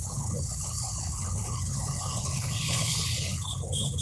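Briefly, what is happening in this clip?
Steady low engine and road rumble heard from inside a moving vehicle's cab.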